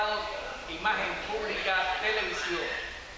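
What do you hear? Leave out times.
A man speaking Spanish to the camera.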